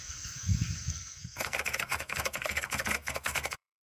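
A faint low rumble, then a rapid, irregular run of sharp clicks from about one and a half seconds in. The clicks stop abruptly near the end.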